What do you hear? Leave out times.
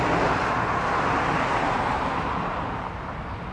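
Boeing 737's CFM56 turbofan engines running as the airliner rolls past on the runway; the jet noise swells and eases.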